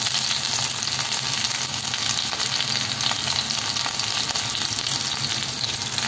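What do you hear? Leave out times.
Marinated chicken skewers frying in hot oil on a ridged grill pan: a steady, dense sizzle and crackle.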